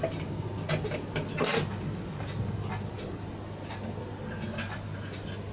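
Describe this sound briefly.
Small metal clinks, taps and rubbing as the fittings of a Mastrand toy steam traction engine are handled.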